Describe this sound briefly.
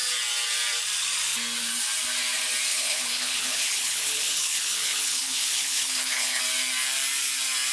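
Handheld electric power tool sanding wood: its motor winds down with a falling whine after being switched off.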